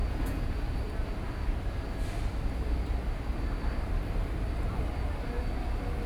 Chiang Kai-Shek Memorial Hall Station - soundwalk
in the MRT stations, From out of the station platform, Sony PCM D50 + Soundman OKM II